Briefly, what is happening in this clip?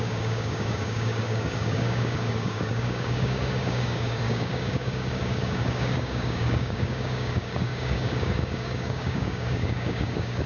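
Boat engine running at a steady pitch, with a faint high whine above it.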